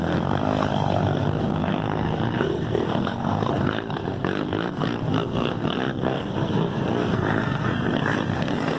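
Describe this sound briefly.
Off-road dirt bike engines revving hard, the pitch rising and falling, as the bikes plough through a flooded, muddy stream crossing with water splashing.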